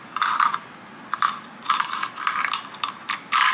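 Handling clicks and light rattles of a polymer Glock magazine fitted with a KRISS extension and its coiled steel magazine spring, as the spring is fed into the extended magazine body. They come in several short bursts, the loudest near the end.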